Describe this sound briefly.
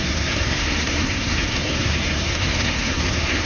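Sautéed garlic and onions sizzling in oil in a frying pan, with tomato sauce just poured in.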